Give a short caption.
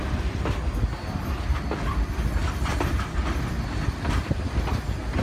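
Moving heritage passenger train heard from an open carriage window.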